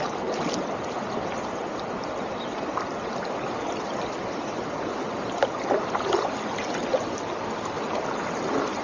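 River water rushing steadily over shoals and rocks, with a few light knocks about five and a half to six and a half seconds in.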